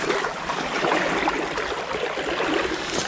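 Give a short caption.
Small stream running fast over a shallow riffle: a steady rush of flowing water.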